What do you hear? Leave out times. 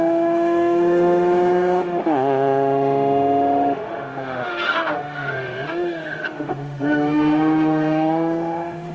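VW Golf III rally car's engine revving hard.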